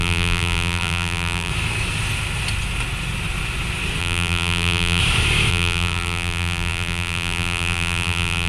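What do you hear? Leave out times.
Engine of an off-road side-by-side utility vehicle running steadily while driving along a dirt track, a continuous low drone.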